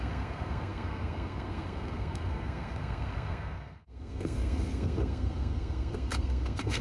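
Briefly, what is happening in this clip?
Low, steady rumble of a pickup truck's engine idling, heard from inside the cab, with scattered sharp clicks and knocks from interior trim being handled as the rear centre armrest is folded down.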